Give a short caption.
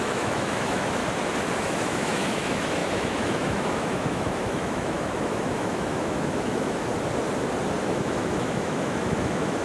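Ocean surf breaking and washing up the sand at the water's edge: a steady rushing of waves.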